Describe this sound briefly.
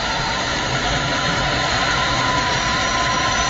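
Hammerhead sled sliding fast over groomed corduroy snow: a steady hiss and rumble of the runners on the snow, with a thin whine that comes and goes.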